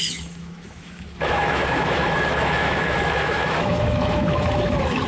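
Fishing kayak under way: water rushing along the hull, starting suddenly about one and a half seconds in, with a steady high whine over it.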